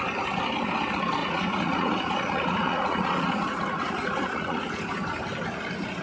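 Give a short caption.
Water gushing and splashing as a motor-driven paddle wheel lifts canal water, over the steady hum of its 10 hp drive turning through a shaft and gearbox.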